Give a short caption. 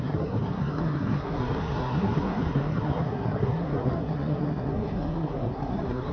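Wind buffeting the microphone of a Garmin VIRB action camera on a bicycle coasting downhill, a steady low rumble. Three brief, fainter swells rise over it.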